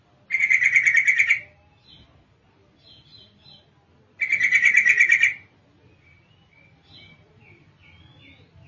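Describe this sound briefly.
Yellow-vented bulbul (trucukan) calling, offered by the uploader as a female's call.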